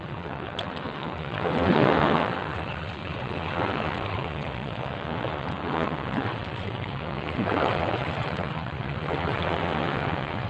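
Wind blowing across the microphone over open sea water, a steady rushing noise that swells about every two seconds.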